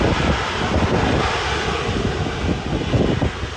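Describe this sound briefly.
Airliner engines running loud as a plane passes close by.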